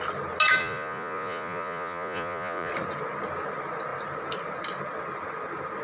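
Steel ladle stirring curry leaves in water in a stainless steel pot, striking the pot's side with one ringing clink about half a second in and a few light taps later, over a steady background hum.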